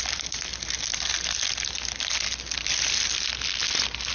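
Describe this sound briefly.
Plastic specimen bag being tucked into a Ziploc bag, crinkling and rustling throughout.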